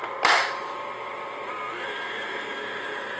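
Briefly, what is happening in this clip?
Stand mixer motor running on low speed, its paddle turning through dry cake flour and sugar.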